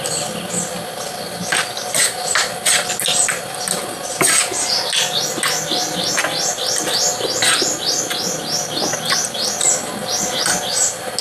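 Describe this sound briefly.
A person eating, with scattered sharp clicks and taps.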